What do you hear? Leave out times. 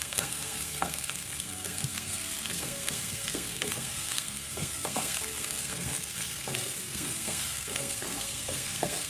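Chopped onion and garlic sizzling in oil in a non-stick wok while a spatula stirs and scrapes them, sautéing until the onion softens. A few sharp clicks of the spatula against the pan.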